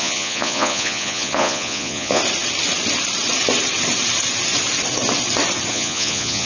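Sliced onions sizzling steadily in hot oil in an aluminium kadai, with a metal spatula stirring them and knocking against the pan now and then.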